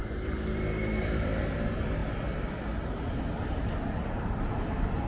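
City street traffic: cars and a small truck passing close, a steady wash of engine and tyre noise that swells a little about half a second in.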